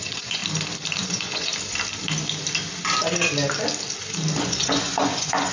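Chopped onion sizzling in hot oil in a kadai. In the second half, a wooden spatula clicks and scrapes against the pan as the onion is stirred.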